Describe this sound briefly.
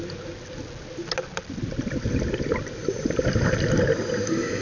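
Scuba diver breathing through a regulator underwater.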